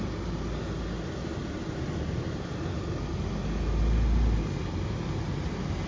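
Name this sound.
car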